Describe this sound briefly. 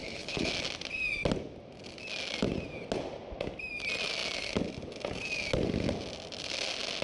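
Fireworks going off in quick succession.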